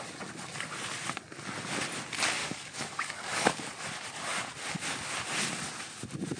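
Nylon gear and a stuff-sacked down sleeping bag rustling and knocking as they are dug out of a backpack, in irregular swishes with a sharp click about halfway through.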